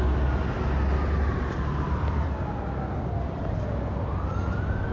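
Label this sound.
siren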